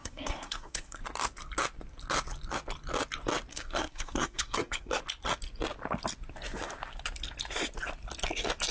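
Close-miked chewing and mouth sounds of soft, sauce-coated braised pig intestine: a dense, irregular run of wet smacks, sticky clicks and squelches as it is bitten and chewed.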